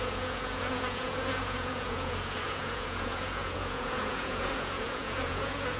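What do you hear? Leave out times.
Bees buzzing steadily in a swarm around their nest.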